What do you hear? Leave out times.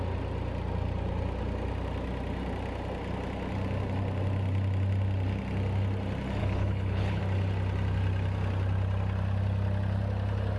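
Goldoni Transcar 33RS utility tractor's Lombardini LDW 1503 three-cylinder diesel engine running at a steady low note while the tractor is driven.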